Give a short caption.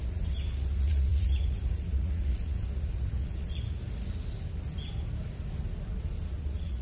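Small birds chirping.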